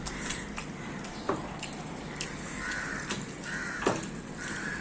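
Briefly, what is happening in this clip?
Fingers mixing egg-fried rice in a steel bowl: wet, sticky clicks and squelches.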